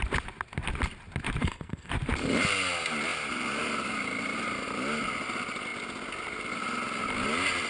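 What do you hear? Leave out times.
A run of irregular clattering knocks.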